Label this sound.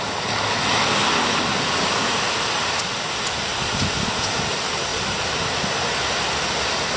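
surf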